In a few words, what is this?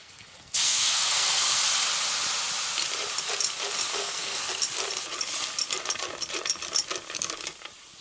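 wok roasting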